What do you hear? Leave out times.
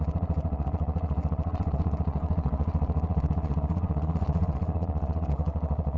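Yamaha XT660R's single-cylinder four-stroke engine running steadily as the motorcycle is ridden along, heard from the handlebars.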